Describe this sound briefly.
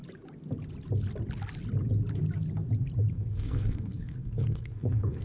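One-person outrigger canoe being paddled on calm sea: water splashing and sloshing along the hull with the paddle strokes, with short knocks and a low rumble.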